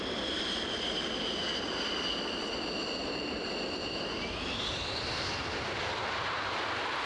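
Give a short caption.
Boeing F-15C Eagle's twin Pratt & Whitney F100 turbofans running at taxi power: a steady high-pitched whine over a jet rumble.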